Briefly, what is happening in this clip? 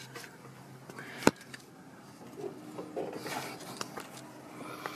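Hand work on a riding mower's deck hanger linkage as a pin is taken off.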